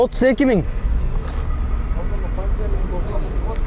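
Honda Saber's V6 engine idling, a steady low rumble heard inside the car's cabin, after a man's few words.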